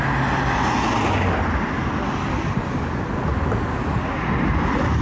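Road traffic: cars passing close by, their tyre and engine noise swelling about a second in and again near the end.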